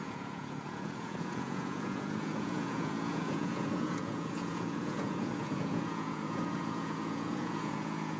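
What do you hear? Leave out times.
Kubota B6200D compact tractor's diesel engine running steadily under load while pulling a trailer uphill over ploughed ground.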